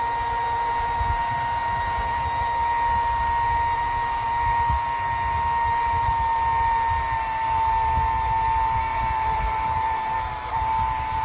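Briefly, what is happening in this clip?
A power tool's motor running at a steady high speed, with one clear whining pitch.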